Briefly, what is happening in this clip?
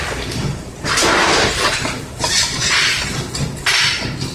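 Close-up eating sounds: chewing and lip smacks in a string of short sharp noises, with a plastic water jug being handled and set down.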